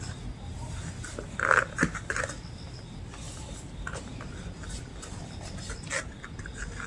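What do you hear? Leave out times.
Shih Tzu puppies at play with a rope toy.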